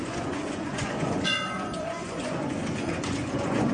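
Steady low rumbling background noise with voices in it, and a short pitched tone about one and a half seconds in.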